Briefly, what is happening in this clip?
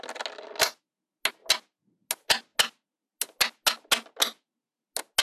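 Small magnetic balls clicking together as they are laid onto a flat layer.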